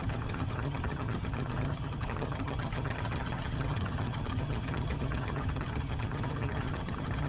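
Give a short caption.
A sailing yacht's inboard diesel engine idling with a steady low chug.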